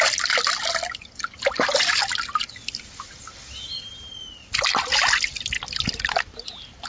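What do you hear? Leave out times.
Water splashing and trickling in several short spells.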